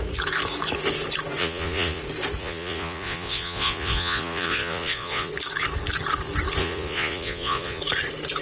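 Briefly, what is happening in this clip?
Thick, fluffy freezer frost, grown with a humidifier, being pressed and crushed close up: dense squeaky crunching and crackling without a break.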